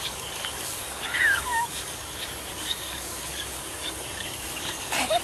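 Open-air rural ambience with low wind rumble on the microphone, faint high chirps about twice a second, and a short falling animal call about a second in, with another brief call near the end.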